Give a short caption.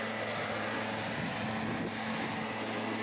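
Backpack leaf blower running at a steady speed: a constant engine hum under a rushing blast of air.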